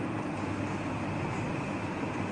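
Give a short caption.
Steady, even rumbling noise with no rhythm or pitch changes.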